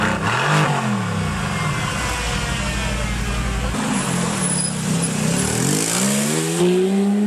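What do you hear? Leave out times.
A run of supercar engine clips. First a pair of Ferrari FXX K track cars accelerate with rising engine notes.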